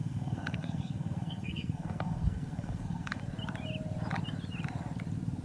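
Open-air marsh ambience: a steady low rumble with scattered faint high chirps and a few light ticks.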